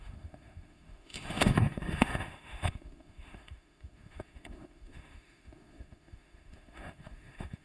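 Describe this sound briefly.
Footsteps crunching and knocking on loose rock and gravel, with rustling from the body-worn camera.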